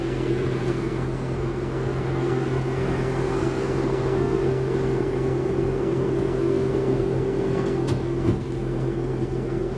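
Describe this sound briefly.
Konstal 13N tram heard from inside a passenger car while running.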